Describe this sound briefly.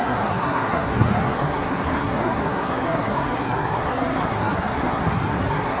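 Steady outdoor rushing noise with no clear tones.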